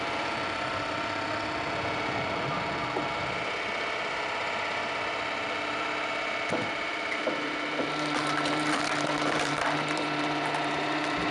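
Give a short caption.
Homemade firewood processing machine running steadily, with loud bursts of wood cracking and splintering as logs are split.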